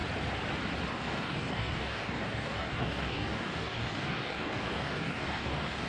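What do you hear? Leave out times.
Fountain water running steadily over pebbles and stones in a shallow channel.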